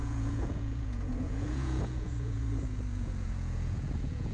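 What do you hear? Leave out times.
Motorcycle engine heard from the rider's seat while riding, its pitch rising and falling several times with throttle and gear changes, over a steady rush of wind noise.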